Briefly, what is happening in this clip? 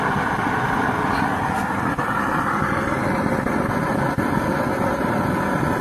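Waste-oil drip stove running: the steady whirr of its blower fan mixed with the rush of the oil-fed burner flame.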